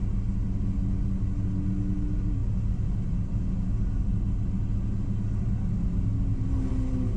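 Car engines idling with a steady low rumble and hum, heard from inside a stationary car.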